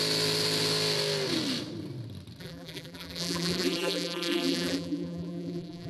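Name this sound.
engine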